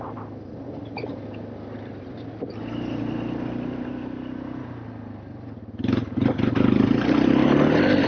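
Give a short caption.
Small off-road vehicle engine running under changing throttle as it is driven over rough ground, with clattering and knocks.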